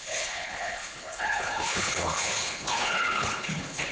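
Indistinct voices in a hall, with several short, high-pitched calls.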